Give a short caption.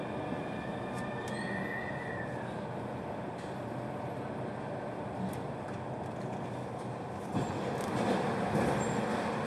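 Barcelona Metro Line 10 train heard from inside the car: steady running noise.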